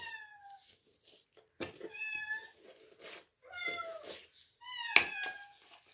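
A cat meowing over and over, five meows spaced a second or two apart, each one falling in pitch.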